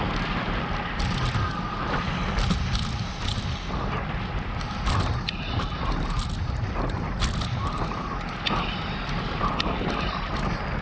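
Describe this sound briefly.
Wind buffeting the microphone of a camera on a moving bicycle, a steady low rumble with scattered clicks and rattles from bumps in the road and a faint steady whine underneath.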